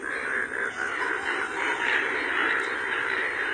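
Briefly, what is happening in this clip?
A dense chorus of many Indian bullfrogs calling together in a flooded field: loud calls overlapping without a break. These are breeding males, bright yellow in the monsoon mating season.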